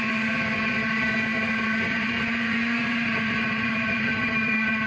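Amplified electric guitars holding a loud, steady drone, many notes ringing on together over one strong low tone, with no drum beat.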